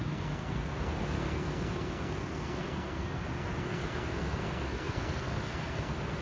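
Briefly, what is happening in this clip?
Dense urban street traffic, mostly motorbikes and scooters, passing steadily with a continuous engine hum and tyre noise. It grows slightly louder as the stream of riders thickens.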